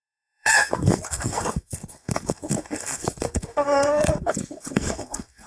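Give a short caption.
Chickens and ducks feeding on bare ground: scattered sharp pecking clicks and scratching.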